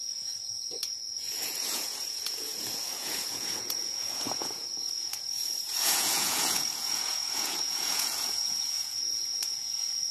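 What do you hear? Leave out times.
Insects trilling steadily on one high note.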